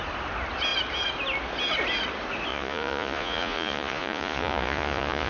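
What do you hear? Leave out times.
Outdoor nature ambience.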